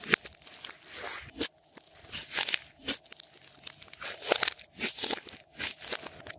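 Hands kneading and squeezing a thick mound of glossy slime: irregular squishing with sharp crackly bursts each time it is pressed and pulled, about half a dozen loud ones.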